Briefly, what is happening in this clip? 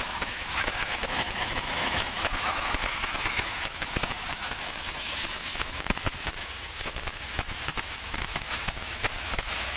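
Pressure washer jet spraying water onto a drum-brake hub and wet concrete: a steady hiss of spray with dense crackling spatter.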